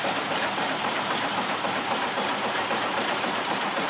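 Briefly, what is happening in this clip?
Old frame saw (oppgangsag) running, its gang of vertical blades moving up and down through a log.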